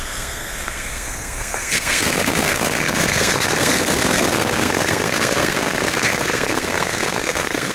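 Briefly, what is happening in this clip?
'Rings of Fire' youth-firework ground fountains hissing and crackling as they spray sparks.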